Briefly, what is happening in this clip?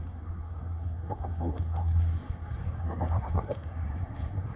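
Backyard hens clucking softly as they forage, in short scattered calls, with sharp clicks of pecking at the ground.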